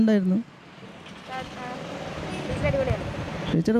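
Road traffic noise from passing vehicles, growing louder over a couple of seconds in a pause between a man's speech.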